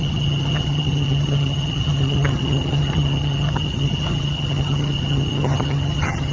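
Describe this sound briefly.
Crickets singing in a steady night chorus, one high unbroken tone, over a low steady rumble, with a few faint clicks.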